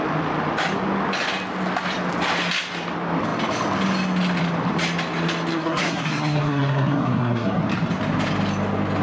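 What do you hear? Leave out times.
Repeated knocking and clattering of metal and plastic stall gear (crates, a stainless sink unit, folding stools) being handled and set down, over street traffic.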